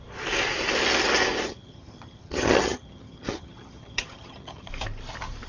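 Eating with chopsticks from a plastic takeout salad tray: a long crackling rustle about half a second in and a shorter one about two and a half seconds in, then a run of small clicks from chopsticks and the plastic tray.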